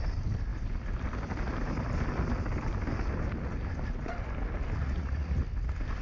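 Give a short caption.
Mountain bike descending a dirt and gravel trail: wind buffeting the camera microphone over the steady crunch and rattle of tyres and bike.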